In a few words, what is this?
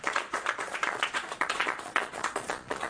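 applause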